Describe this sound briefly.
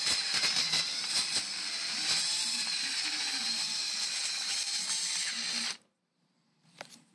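Small electric gear motors of a radio-controlled Cat 320D excavator conversion driving its plastic tracks: a whirring with many small clicks.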